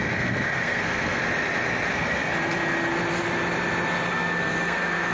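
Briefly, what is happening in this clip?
Crane's engine running steadily, with a thin steady whine above the hum.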